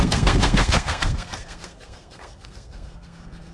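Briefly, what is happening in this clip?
RC ornithopter's wings flapping, driven by brushless servos.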